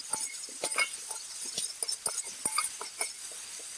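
Metal spatula scraping and clinking against a metal kadai while stirring a sautéing onion-tomato masala: light, irregular clinks and scrapes, several a second.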